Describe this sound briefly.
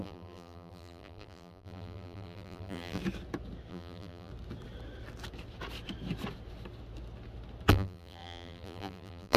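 Hyundai Kona's plastic interior trim panels being pulled at and handled: scattered clicks, knocks and scrapes, with a few sharper, louder clicks.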